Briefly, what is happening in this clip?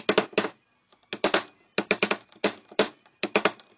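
Wooden mallet striking a steel chisel, chopping a square mortise into wood.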